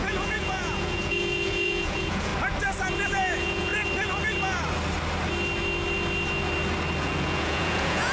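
A truck's horn sounding in three long blasts of about two seconds each over the steady rumble of its engine, with a man shouting between and over the blasts.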